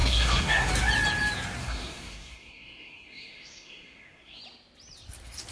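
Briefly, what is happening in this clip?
Chickens clucking in a run of short, repeated calls over a low steady background.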